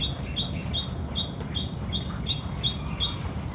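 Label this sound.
bird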